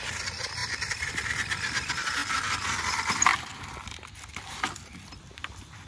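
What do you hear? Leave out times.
Battery-powered RC truck driving over dirt.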